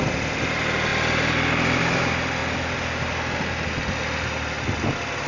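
A 30-year-old BMW motorcycle's engine running steadily while riding at town speed, over an even rush of wind and road noise.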